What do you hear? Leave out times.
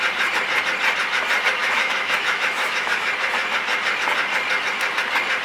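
Pen scratching across paper in rapid, evenly repeated strokes while drawing lines.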